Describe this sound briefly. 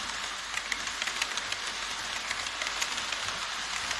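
HO-scale E5 series Shinkansen model train running past on model track: a rapid rattling clatter of its wheels on the rails.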